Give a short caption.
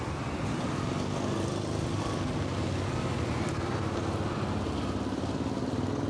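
A motor vehicle engine running.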